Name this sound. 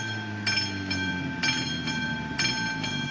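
crossing bell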